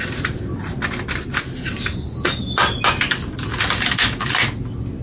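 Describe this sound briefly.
Hard plastic toy guns being handled.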